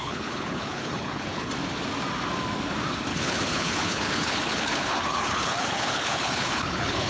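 Steady rumbling roar of outdoor theme-park background noise, growing louder about three and a half seconds in.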